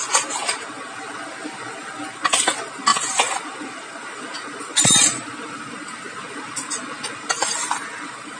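Stainless-steel kitchenware clinking and scraping as a steel spoon scoops flour from a steel container into a steel tumbler. Scattered light clinks, with one louder clank about four and a half seconds in.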